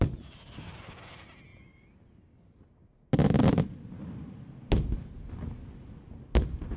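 Aerial firework shells bursting: four loud bangs, the loudest about three seconds in. Each is followed by a rumbling echo, and a short crackling follows the first.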